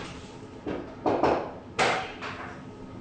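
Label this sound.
handling noise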